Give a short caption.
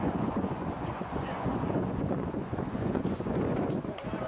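Strong gusty wind buffeting the microphone: a loud, uneven rumbling hiss that rises and falls with the gusts.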